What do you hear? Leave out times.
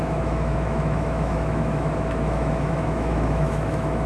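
Keisei 3500 series electric commuter train heard from inside the car: a steady hum with a constant whine over a low, pulsing rumble. The pitch does not change.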